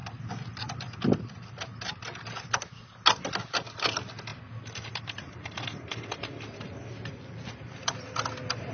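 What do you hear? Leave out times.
Hand tools and metal cable lugs on a circuit breaker's bolted terminals: scattered metallic clicks and clatter as cables are fitted and tightened.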